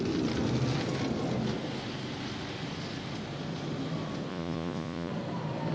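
Military cross-country vehicle driving on a gravel road: a steady engine and road noise.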